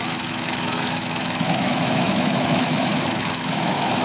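Gas-engine inflator fan running steadily as it blows air into a hot air balloon envelope; about one and a half seconds in, the balloon's propane burner starts firing, adding a loud rushing noise over the engine.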